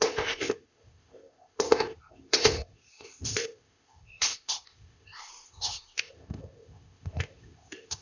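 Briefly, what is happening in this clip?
Chunks of boiled cassava and arrowroot dropped by hand into a plastic blender jug: a string of irregular knocks and taps against the plastic.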